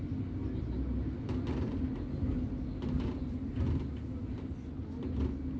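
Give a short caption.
City bus heard from inside the cabin while moving.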